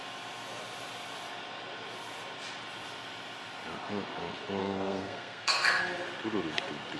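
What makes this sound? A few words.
pressurised gas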